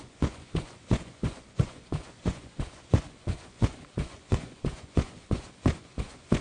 Sound effects > Human sounds and actions
footsteps carpet, run
running, carpet, footsteps, foley